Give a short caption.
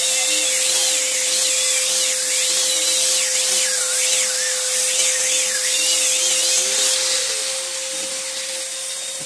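Handheld angle grinder with a sanding disc running on a teak board: a steady motor whine with a wavering, rising-and-falling tone as the disc is pushed back and forth across the wood.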